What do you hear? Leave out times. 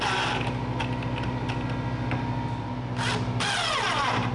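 Cordless impact driver running almost continuously.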